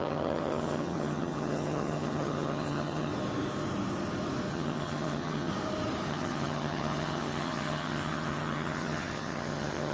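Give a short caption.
Embraer E190-based business jet's turbines running steadily: a loud rush with a steady whine.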